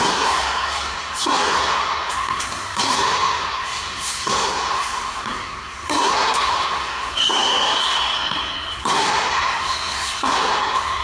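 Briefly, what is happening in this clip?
Tennis ball rally.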